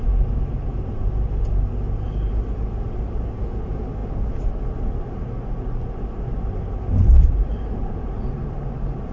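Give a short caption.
Car driving, heard from inside the cabin: a steady low rumble of engine and road noise.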